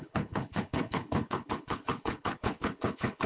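Kitchen knife chopping cucumber on a plastic cutting board: a fast, steady run of cuts, about seven a second, each one a tap of the blade through the slice onto the board. The chopping stops just at the end.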